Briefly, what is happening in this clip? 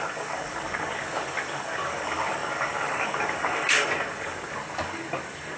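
Ilish fish curry bubbling at a boil in a steel pot, a steady fizzing crackle of bursting bubbles.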